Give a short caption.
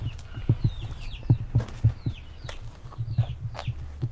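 Footsteps and low thumps from walking along a dirt garden path, with small birds chirping now and then in the background.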